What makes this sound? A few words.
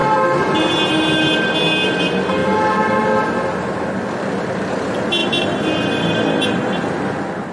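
car horn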